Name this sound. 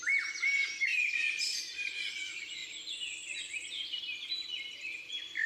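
bird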